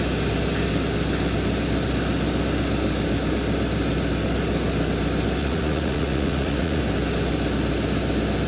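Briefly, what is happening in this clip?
Hitachi Zaxis excavator's diesel engine idling steadily while it holds a loaded bucket of concrete still.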